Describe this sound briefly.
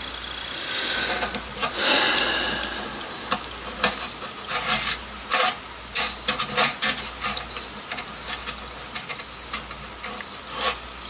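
Hands working on the oven's wiring and small parts: irregular clicks, taps and rubbing.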